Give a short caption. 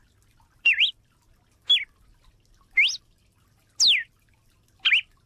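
Red-cowled cardinal (galo-de-campina) calling.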